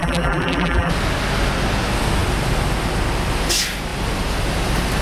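Tuk tuk's small engine running as it rides through city traffic, heard from the open passenger seat with steady road and traffic noise. A brief sharp hiss cuts through about three and a half seconds in.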